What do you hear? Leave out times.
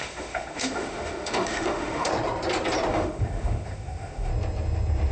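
Small electric passenger lift (320 kg, 1 m/s).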